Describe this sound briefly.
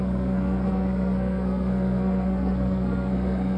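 Mini skid steer engine running steadily at high throttle while the machine pushes a land leveler attachment through soil.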